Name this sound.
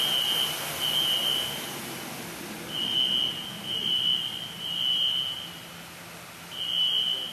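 fire alarm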